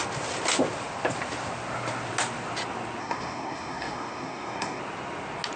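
Handling noise from a handheld camcorder: about seven sharp clicks and taps at irregular spacing over a low steady hiss.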